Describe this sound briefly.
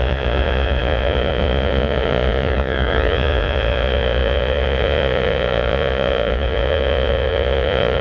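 Triumph Speed Triple's three-cylinder engine running under way.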